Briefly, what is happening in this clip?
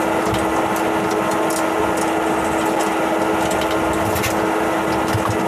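Scattered light clicks and taps of hand tools and parts being handled on an e-bike during reassembly, over a steady low hum.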